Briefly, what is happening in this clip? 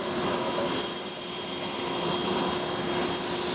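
Steady jet turbine noise from an Antonov An-225 cargo jet on the ground: an even rushing sound with several constant whining tones held throughout.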